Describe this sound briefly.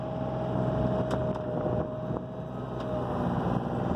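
Mini excavator engine running under load with a steady high hydraulic whine, heard from the operator's seat, while an I-beam hung by a chain from the bucket is dragged over dirt. Scattered clinks and scrapes come from the chain and beam.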